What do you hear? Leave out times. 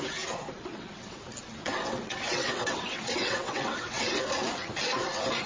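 A steel spoon stirring soap pieces into water in an aluminium pot, clinking and scraping irregularly against the pot.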